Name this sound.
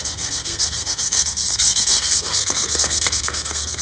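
sanding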